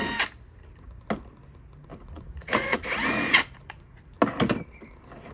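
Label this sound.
power drill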